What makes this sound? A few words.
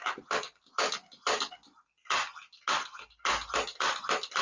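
air pump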